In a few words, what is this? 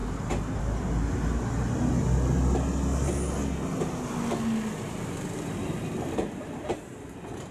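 engine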